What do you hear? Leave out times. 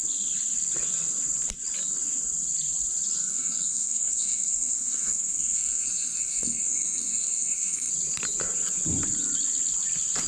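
Steady high-pitched drone of insects along a jungle riverbank.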